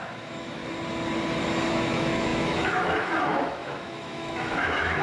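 Shop vac running, its wand sucking grinding dust off a bare concrete garage floor. The steady suction noise swells twice, about three and five seconds in.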